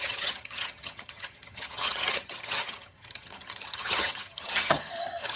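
Christmas wrapping paper being torn off a gift and crumpled by hand, in a run of rustling rips.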